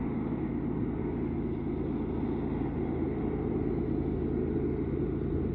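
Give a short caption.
Union Pacific diesel locomotives working hard up a grade at the head of a freight train.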